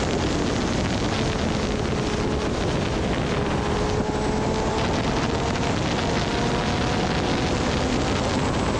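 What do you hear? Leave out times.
Kawasaki Ninja ZX-10R inline-four engine running hard at high highway speed under heavy wind rush on the microphone.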